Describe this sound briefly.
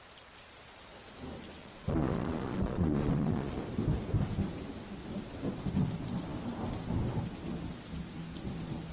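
Steady rain with two thunderclaps.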